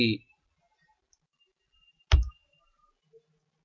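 One sharp, loud click from a computer keyboard as a key is struck, about two seconds in.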